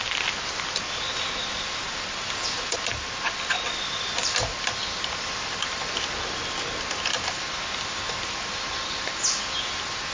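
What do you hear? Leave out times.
Irregular clicks and knocks of metal camping gear being handled: a flashlight being fitted and tightened onto an articulated magic-arm clamp on a metal camp table, with a carabiner clinking against it.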